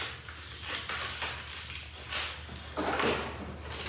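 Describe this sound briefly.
A cardboard blister pack crinkling and rustling as it is folded and handled: a run of short crackles at uneven moments, over a low steady background hum.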